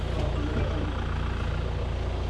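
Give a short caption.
Hyundai Tucson diesel engine idling steadily.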